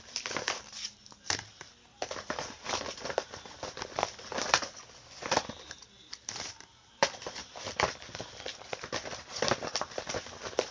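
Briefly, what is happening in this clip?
Hands rummaging through a package of small wrapped items: irregular crinkling and rustling of packaging with scattered clicks and knocks.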